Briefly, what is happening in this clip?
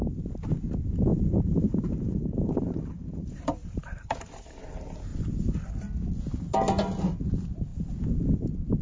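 Aluminium cooking pots and a metal lid being moved and set down on dirt, a string of knocks and scrapes over a continuous low rumble.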